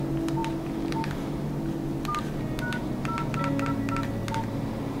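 Nokia 1616-2 keypad tones: about eleven short, faint beeps at a few different pitches, each with a small key click, as keys are pressed to enter the *#0000# service code. The presses come faster in the second half.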